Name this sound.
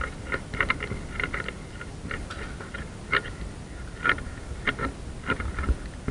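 footsteps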